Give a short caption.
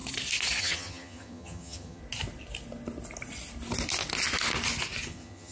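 Pages of a paper IKEA catalogue being turned by hand.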